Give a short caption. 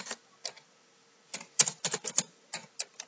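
Computer keyboard being typed on. A few separate keystrokes come first.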